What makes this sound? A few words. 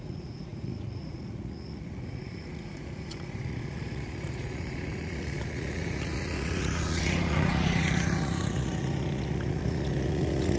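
vehicle engine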